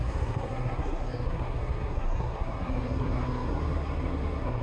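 Motorcycle engine running at low revs with a rapid, steady low throb as the bike rolls slowly in traffic. A steadier hum from nearby traffic joins about three seconds in.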